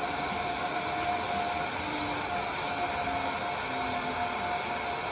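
Toy bubble machine running: its small fan motor gives a steady, even whine over a hiss of background noise.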